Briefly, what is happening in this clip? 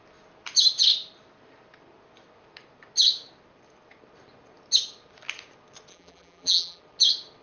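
A tame Eurasian tree sparrow chirping.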